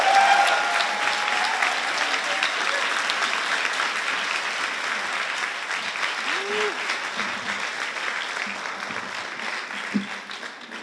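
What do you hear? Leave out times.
Audience clapping in sustained applause.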